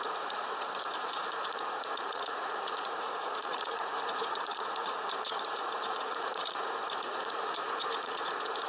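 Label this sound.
woodpecker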